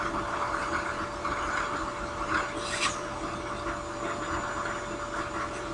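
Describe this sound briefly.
Drill press running a small sanding drum, a steady motor hum throughout.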